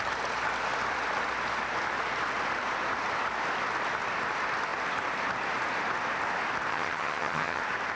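A large audience applauding: dense, steady clapping that starts suddenly and holds at full strength throughout.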